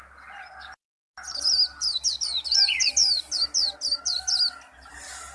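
White-eye (khuyên) singing a fast run of high, sharply falling chirps, about four a second for some three seconds, after a brief dropout to silence about half a second in.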